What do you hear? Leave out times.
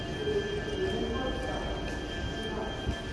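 Deutsche Bahn ICE train running slowly along the station track.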